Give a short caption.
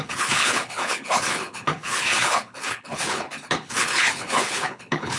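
A No. 7 jointer plane with a freshly sharpened Hock blade being pushed over and over along a mesquite board, taking shavings. Quick strokes of the steel cutting hardwood, one after another at an uneven pace.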